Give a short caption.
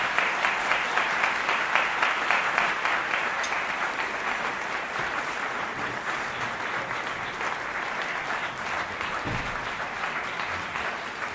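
Audience applauding in a concert hall.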